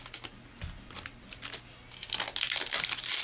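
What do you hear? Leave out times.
Light clicks of trading cards being flipped and set down.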